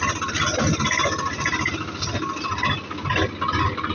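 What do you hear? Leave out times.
Swaraj 744 FE tractor's three-cylinder diesel engine running as the tractor drives along, with a steady run of uneven rattles and clanks from the machine.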